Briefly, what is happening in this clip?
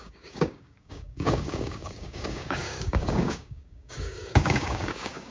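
Clothes and a fabric closet storage bin being handled: rustling cloth with a few short knocks scattered through.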